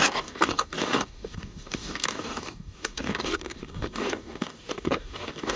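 A hand rummaging in a fabric tackle bag, rustling the bag and clattering the plastic tackle boxes inside, with irregular clicks and knocks.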